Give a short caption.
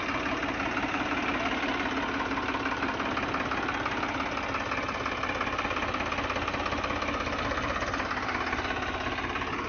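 Farmtrac 60 tractor's three-cylinder diesel engine running steadily under load while pulling a direct-seeding rice drill.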